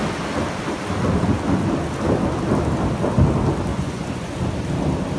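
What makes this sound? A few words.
thunder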